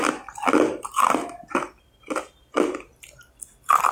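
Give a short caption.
Hard ice cube sticks bitten and crunched between the teeth and chewed, in runs of sharp crunches with short pauses between bites.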